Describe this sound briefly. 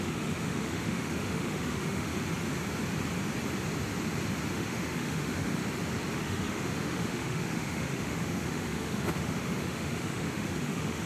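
Steady rushing of river water pouring over a dam's weir and churning below it, an even roar with no let-up.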